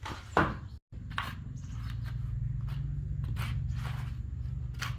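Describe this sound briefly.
Scattered clicks and knocks from handling things, over a low steady hum.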